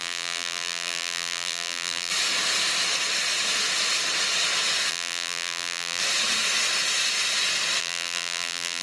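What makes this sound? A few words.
steam locomotive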